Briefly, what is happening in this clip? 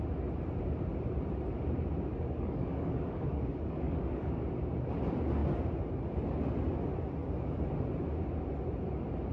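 Seoul Subway Line 3 electric train running, heard from inside the passenger car: a loud, steady rumble of wheels on rails with a faint electric motor whine.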